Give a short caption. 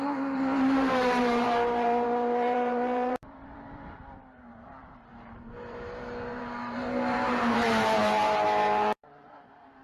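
A string of hillclimb race cars at full throttle, one after another. Each engine grows steadily louder as the car climbs toward the corner, and each pass is cut off abruptly before the next begins, about five in all.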